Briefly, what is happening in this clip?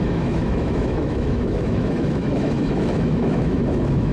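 Freight train cars rolling steadily past, their wheels running on the rails.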